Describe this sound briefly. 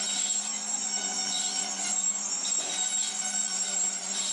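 Rhaetian Railway work train of flat wagons loaded with rails rolling slowly on the track, its wheels squealing with steady high tones over a steady low drone.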